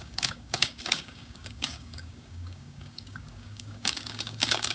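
A person chewing a bite of a crunchy Kind popped salted caramel bar with her mouth closed: a run of small, irregular crunches, thickest near the end.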